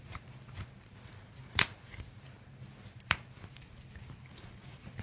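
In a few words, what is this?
joint cracking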